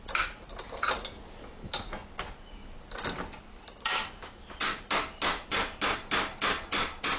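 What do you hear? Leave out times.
Hammer blows on a 3/16-inch punch, driving the hardened pivot pin out of a 1966 Porsche 912's pedal cluster.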